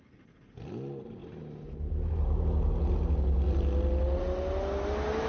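McLaren 765LT's twin-turbo V8 revving briefly about a second in, then running with a deep pulsing rumble that climbs steadily in pitch as the car accelerates, until it cuts off abruptly at the end.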